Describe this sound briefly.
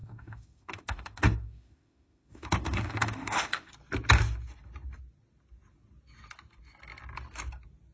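Toy model Lamborghini being handled: its opening doors, hood and tailgate clicking open and shut, and the model knocking on the floor. The clicks and thuds come in scattered clusters.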